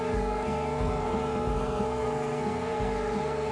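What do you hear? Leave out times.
Commercial zero-turn mower's air-cooled engine running steadily at mowing speed, heard close up from the mower's deck, with an uneven low rumble underneath.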